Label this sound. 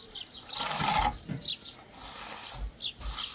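bird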